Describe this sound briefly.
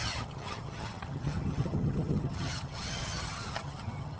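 Cordless drill run in three short bursts, its motor whine rising and falling with each squeeze of the trigger.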